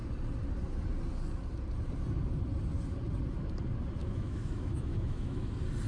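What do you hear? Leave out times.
Steady low road and engine rumble inside the cabin of a moving vehicle.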